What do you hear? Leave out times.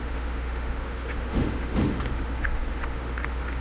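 A cat eating from a bowl: chewing and lapping, many small wet clicks, over a steady low hum.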